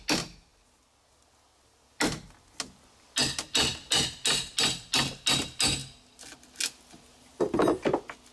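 Hammer blows on a flat steel crowbar wedged between two nailed boards to pry one off. There are a few quick knocks, a short pause, then a steady run of about three blows a second, and a rougher scraping noise near the end.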